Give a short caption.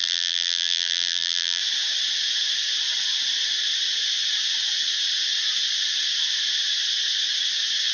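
Steady, unbroken high-pitched chorus of insects buzzing, with no pauses or changes in level.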